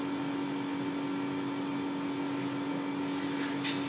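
Steady low electrical hum and hiss of room noise on a video-call line, with a faint click near the end.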